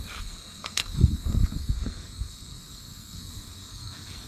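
Insects buzzing steadily with a high, even tone, with a sharp click about a second in and a few dull low knocks just after it.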